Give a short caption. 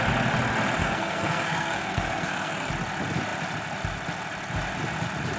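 John Deere 5204 tractor's three-cylinder diesel engine running steadily under load as it drives a rotary tiller through the soil.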